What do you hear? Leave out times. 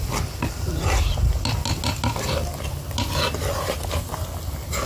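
A metal spoon stirring and scraping in a pan of frying onions and herbs, clinking sharply against the pan's sides, the clinks coming in quick bunches. A faint sizzle sits underneath.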